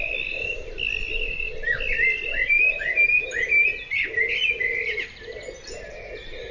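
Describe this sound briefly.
Background birdsong: several small birds chirping and trilling over one another in quick repeated notes, with a lower repeated call underneath.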